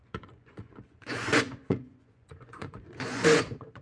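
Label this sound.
cordless drill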